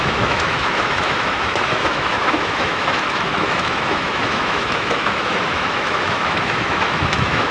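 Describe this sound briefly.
Severe thunderstorm downpour: heavy rain hissing steadily as it pours.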